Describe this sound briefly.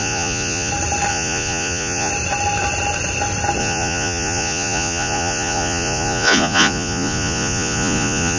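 Crickets and other insects chirping steadily.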